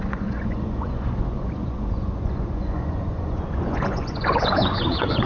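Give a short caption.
Splashing and sloshing of river water around a small boat as the net is worked against the current, with scattered light knocks.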